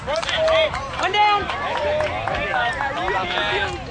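Indistinct voices of several people talking and calling out at once, with one louder shout about one and a half seconds in.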